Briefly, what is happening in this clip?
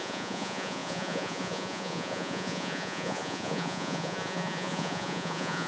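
Steady running and splashing water over a low, steady hum: an aquarium filter or pump running.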